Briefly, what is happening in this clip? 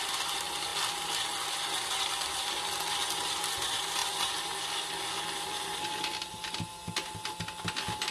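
StarSeeker Edge electric coffee grinder's motor running as its burrs grind a single dose of whole beans at a coarse filter setting.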